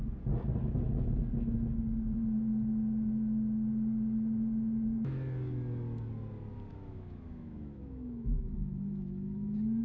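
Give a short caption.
Lamborghini Aventador Roadster's V12 engine heard from inside the cabin while driving.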